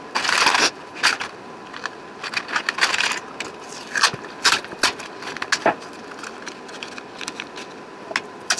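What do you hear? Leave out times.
Aluminium foil crinkling and crackling as a foil-wrapped sandwich is opened and handled.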